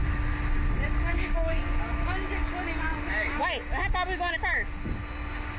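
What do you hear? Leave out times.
A steady hum over a low rumble.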